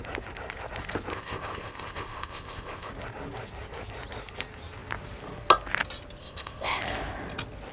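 Wooden rolling pin rubbing back and forth as paratha dough is rolled out, a steady rasping rub. A few sharp clicks and knocks come near the end.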